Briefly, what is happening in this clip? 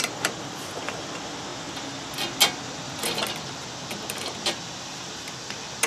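Steel open-end wrenches clicking and clinking against a pair of nuts jammed together on a carburetor mounting stud, as the stud is worked loose. Sharp metal clicks come at irregular intervals, a dozen or so, some louder than others.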